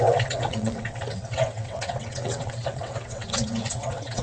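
Five-week-old Catahoula Bulldog puppies eating a milky mash of hamburger and dry food from a pan: faint, irregular wet lapping and smacking.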